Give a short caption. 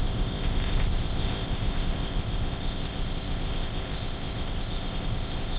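A nighttime chorus of insects trilling steadily in several overlapping high, pulsing voices.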